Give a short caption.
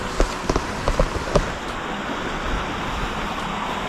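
A creek running high with a steady rush of water.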